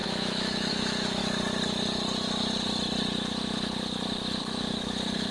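Gas string trimmer engine running steadily.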